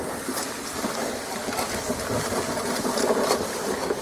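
Gasoline push mower's Briggs & Stratton engine running steadily while the mower is pushed over the lawn, mowing grass.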